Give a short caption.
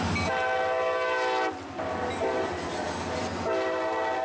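Diesel freight locomotive's multi-note air horn sounding two long blasts, a short and a long, the grade-crossing signal, as the train approaches.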